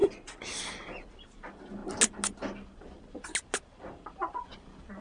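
Chickens clucking a few short notes, among rustling and several sharp clicks.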